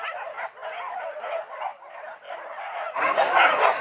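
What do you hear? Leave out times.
Hunting dogs barking and yelping in a dense, overlapping chorus, baying at a wild boar.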